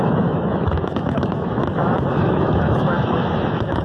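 Fireworks display with aerial shells bursting one after another: a continuous rumble of bangs with many sharp crackles over it.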